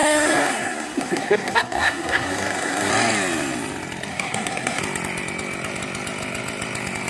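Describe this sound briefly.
Gas chainsaw cutting the legs off a pig carcass, its engine revving up and down again and again.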